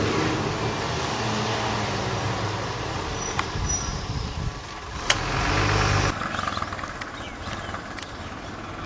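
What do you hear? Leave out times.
Motor vehicle engines idling and running.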